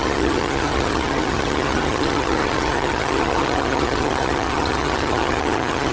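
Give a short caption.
Steady faint background hiss with a low hum, even throughout, with no distinct events.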